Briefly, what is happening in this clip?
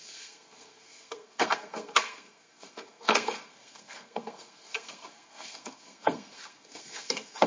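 Irregular clicks, knocks and rubbing of hand work in an engine bay: pliers on a spring hose clamp and the rubber intake hose and plastic air box ducting being pushed and fitted into place.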